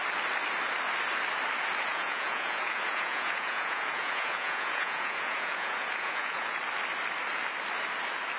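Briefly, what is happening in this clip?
Audience applauding.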